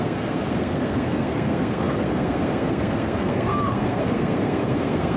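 Ocean surf washing steadily onto a sandy beach, a continuous rushing noise, with wind buffeting the microphone.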